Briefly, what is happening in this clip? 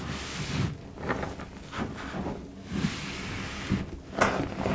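Gloved hands squeezing and kneading new sponges soaked with liquid soap in a tub of thick foam: wet squelching in repeated uneven bursts.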